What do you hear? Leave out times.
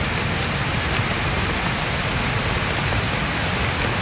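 Rushing water of a rain-swollen valley stream: a steady, even hiss.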